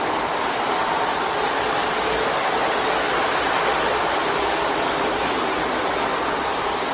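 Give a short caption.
Several postwar Lionel O-gauge trains, Alco F-A2 diesels among them, running at once on tubular three-rail track.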